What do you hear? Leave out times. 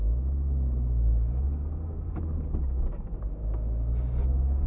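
Car engine and road noise heard inside the cabin from a dashcam: a low, steady drone.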